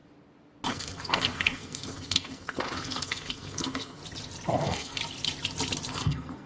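Water running from a tap onto hands being washed and splashing into a sink. It starts suddenly about half a second in and tails off about six seconds in.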